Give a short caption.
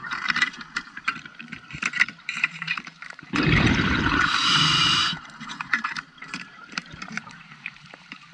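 Scuba diver breathing underwater through a regulator: about five breaths, each a hiss of inhaling and a gurgling rush of exhaled bubbles, with quieter gaps and faint clicks between.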